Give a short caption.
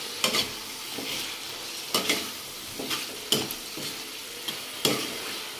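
A steel ladle stirring paneer cubes into sizzling onion-tomato masala in a kadai: a steady frying sizzle.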